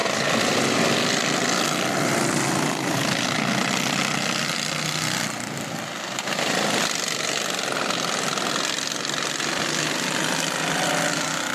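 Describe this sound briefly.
Several racing lawn tractors running hard on a dirt track, their engines overlapping, with the pitch sliding up and down each time a tractor passes close by and pulls away.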